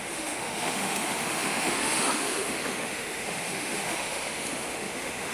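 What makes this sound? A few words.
sea waves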